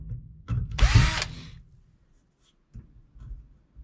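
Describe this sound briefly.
Milwaukee cordless drill drilling a seat-mount bolt hole through a pickup cab floor.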